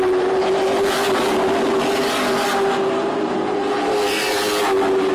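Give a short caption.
Late Model stock cars racing on a short oval, their V8 engines at full throttle in a steady pitched drone. Several cars sweep past close by one after another, each one swelling and fading.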